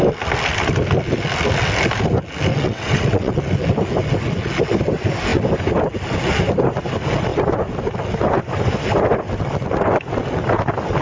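Wind buffeting a camera's microphone on a moving vehicle: a rough, fluctuating rumble with no clear engine note.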